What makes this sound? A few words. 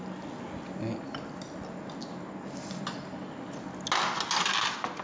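dishes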